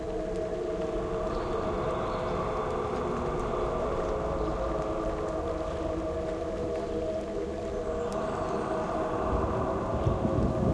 Forest jungle nature dark Atmo
Ghost, Movie, Outdoor, Birds, nature, Strange, Fantasy, ambience